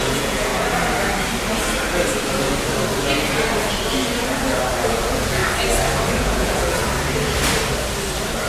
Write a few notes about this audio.
Biblioteca Universidad de Medellín, día soleado. Sonido tónico: Conversaciones lejanas. Señal sonora: Conversación cercana, sillas, pito y gritos lejanos de partido de fútbol. Tatiana Flórez Ríos - Tatiana Martínez Ospino - Vanessa Zapata Zapata